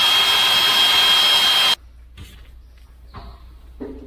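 Cordless drill spinning a hole saw into a painted metal plate clamped in a vise: a steady whir with a high ringing tone that stops suddenly about two seconds in. Faint handling sounds follow as the drill is lifted away.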